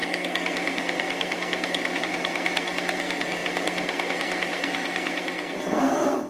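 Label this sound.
laser welder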